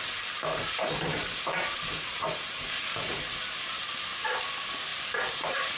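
Chopped onions sizzling in hot oil in a metal kadai while a metal spatula stirs them: a steady frying hiss broken by irregular clinks and scrapes of the spatula against the pan. The onions are being sautéed until soft.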